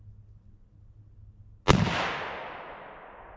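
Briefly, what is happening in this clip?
A single shot from a Henry H001M lever-action .22 WMR rifle.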